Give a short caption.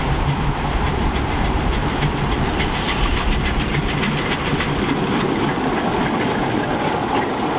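Rhaetian Railway steam train passing close by: the steam locomotive's beats and the wheels clacking in a quick, even rhythm.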